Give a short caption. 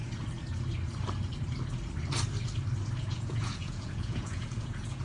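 Clothes being hand-washed in a basin of water: wet cloth scrubbed and wrung, with splashing and drips, over a steady low hum.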